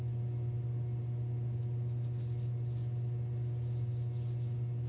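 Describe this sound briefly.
A steady low hum.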